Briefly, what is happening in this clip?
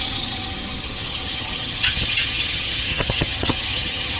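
Chopped onions sizzling in hot oil in a pressure cooker, with a metal spoon scraping and clinking against the pot as they are stirred.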